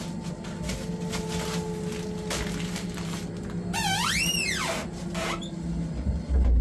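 A high squeal that rises and falls in pitch once, lasting about a second, in the middle; then a heavy low thump near the end. A steady low hum runs underneath.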